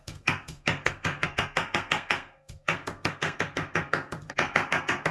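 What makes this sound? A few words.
knife chopping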